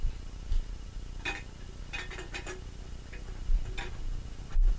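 Footsteps and small knocks of a person moving about a room: irregular light clicks, with a heavier dull thump near the end.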